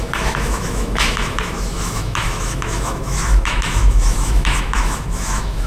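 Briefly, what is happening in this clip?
Chalk writing on a chalkboard: a quick, irregular run of sharp taps and scratchy strokes as words are written.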